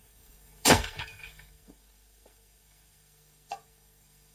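A hammer strikes a piston down into a sealed cylinder: one sharp bang about half a second in, with a brief ringing tail, as the squeezed fuel ignites from compression heat alone, the way a diesel fires without a spark. A few faint clicks follow, with a sharper click near the end.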